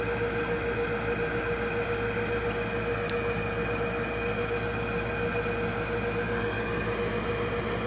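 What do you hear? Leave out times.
Aquarium air pump running a sponge filter: a steady electrical hum with a constant tone over a faint hiss.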